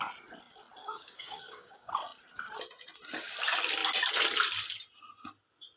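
Cooked chicken pieces and their broth tipped from a pot into curry gravy: a wet sloshing pour lasting about a second and a half, a little past the middle. Before it come a few light clicks and taps.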